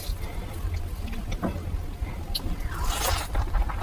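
Fingers mixing fried rice with curry gravy on a plate: soft squishing, scraping and small clicks over a steady low hum. A louder hissing burst comes about three seconds in, as the handful is lifted to the mouth.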